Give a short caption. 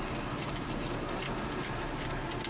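Scattered faint clicks and taps of plastic as a BMW Business CD head unit is handled and seated in the car's dash, over a steady background hum.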